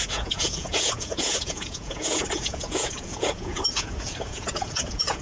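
Close-up chewing of crisp raw vegetables: irregular wet crunches, heaviest in the middle, then a few light clicks near the end.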